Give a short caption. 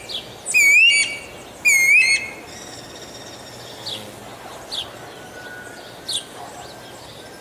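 Guira cuckoo calling.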